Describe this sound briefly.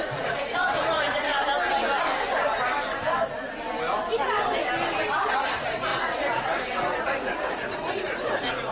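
Many people talking at once: a steady hubbub of overlapping conversation in a room, with no single voice clear.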